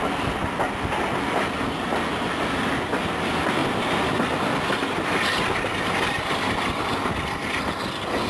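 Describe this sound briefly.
Moving diesel-hauled passenger train heard from an open carriage window.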